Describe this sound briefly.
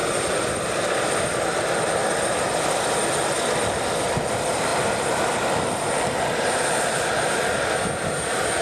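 The Pahl Taurus two-stage model gas turbine and five-blade main rotor of a large RC scale Mi-24 helicopter in flight: a steady high turbine whine over the rotor noise. The mid-range tones slide lower and back up as the helicopter flies past.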